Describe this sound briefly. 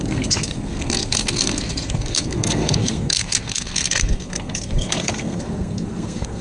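Small metal objects clinking and jangling: scattered sharp clicks.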